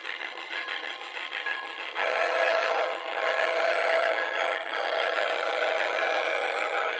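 MTH model Pere Marquette 2-8-4 Berkshire steam locomotive's onboard sound system: rhythmic chuffing, then a chime steam whistle blown long, long, short, long, the grade-crossing signal. The whistle starts about one and a half seconds in and is the loudest sound.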